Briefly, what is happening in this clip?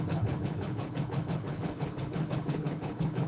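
CNY E960 computerized embroidery machine stitching a design: a fast, even run of needle strokes over a steady motor hum.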